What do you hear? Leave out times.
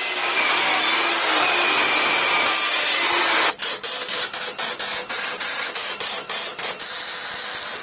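MIG welding on steel plate: a continuous crackling hiss broken by many brief cut-outs.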